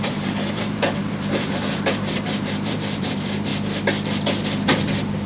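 Steady low machinery hum under irregular rubbing and scraping ticks, several a second, from pipe-bursting work on a PVC sewer pipe.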